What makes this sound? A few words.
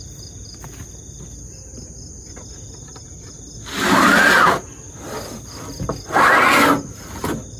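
insects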